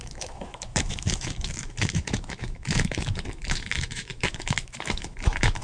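Foil wrapper of a Japanese Pokémon card booster pack being torn open at its crimped seal and crinkled in the fingers: a dense, irregular crackling.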